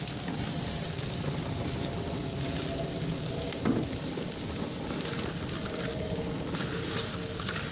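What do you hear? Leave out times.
Thin slices of seasoned beef sizzling on a hot grill grate: a steady sizzle with a few sharp pops scattered through it.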